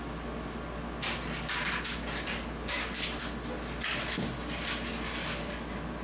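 Stainless steel mixing bowl being handled and set on a tabletop: a few short metallic clicks and scrapes, over a steady low hum.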